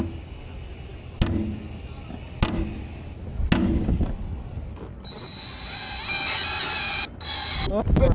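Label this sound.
cordless drill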